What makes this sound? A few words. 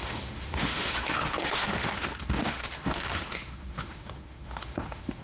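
packaging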